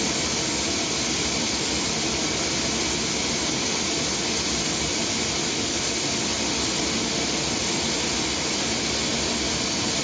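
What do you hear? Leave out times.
Steady, loud turbine-like hiss and whine of a Boeing 747's running systems during a flaps check.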